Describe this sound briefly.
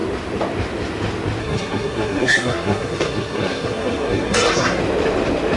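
VIA Rail Canadian's stainless-steel passenger train running at speed, heard from an open window alongside the cars: a steady rumble of wheels on track with scattered sharp clicks.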